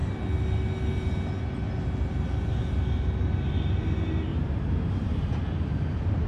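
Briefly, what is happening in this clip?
Small electric ducted-fan motor of a homemade RC air boat whining.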